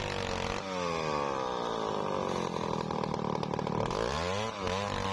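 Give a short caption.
Home-assembled two-stroke chainsaw ripping lengthwise through an albasia log, running near full throttle.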